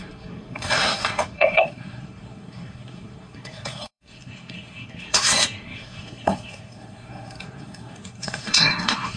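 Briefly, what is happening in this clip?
A metal spatula knocking and scraping against a cooking pan and a glass bowl in scattered clinks and clatters, a few of them ringing on briefly.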